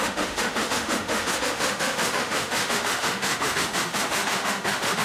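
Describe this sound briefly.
Three-foot-gauge K-36 Mikado (2-8-2) steam locomotive working a passenger train up a steep grade.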